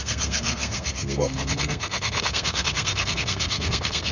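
Hand-drill friction fire: a long wooden spindle spun back and forth between the palms, drilling into a wooden hearth board, making a rapid, even rubbing and scraping rhythm as the friction builds hot wood dust toward an ember.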